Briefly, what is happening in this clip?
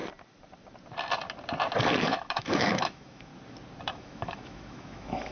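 Clear plastic bowl of small metal circuit-breaker parts handled on a kitchen scale.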